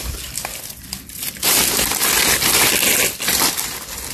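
Dry leaf litter and twigs crackling and rustling as a knife and gloved hands dig a mushroom out of the forest floor, swelling in the middle and loudest about three seconds in.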